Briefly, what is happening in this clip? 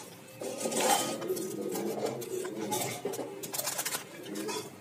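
A knife peeling a raw potato by hand, giving faint, repeated scraping and cutting strokes as the skin comes away. Birds coo faintly in the background.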